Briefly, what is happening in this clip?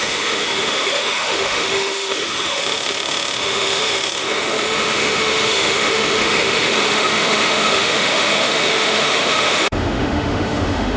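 Small electric motor of a mini 8-in-1 hobby machine running as a table jig saw, the blade cutting thin wood, with a steady hum.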